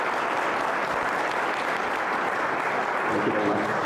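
Audience applauding steadily at the end of a talk, with a voice briefly audible through the clapping near the end.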